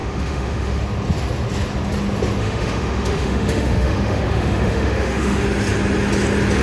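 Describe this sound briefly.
A Thai railway track-maintenance vehicle (RBN 045) and the van it tows passing close by, its engine running steadily and the wheels clattering over the rail joints.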